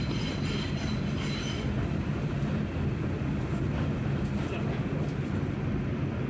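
R142 subway car running through the tunnel: a steady rumble of wheels on rail and traction motors. A thin high whine sits over it for the first two seconds or so.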